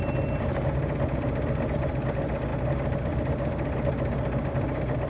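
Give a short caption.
Detroit Diesel Series 60 engine of a 2002 MCI D4000 coach bus running at a steady speed, heard from on board.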